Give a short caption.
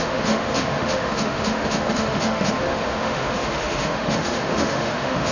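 Colored pencil scratching across paper in quick, repeated shading strokes, faint and continuous.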